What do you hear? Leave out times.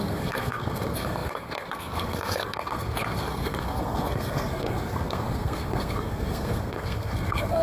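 Paddleball play: sharp knocks of a rubber ball struck by paddles and rebounding off the concrete wall and court.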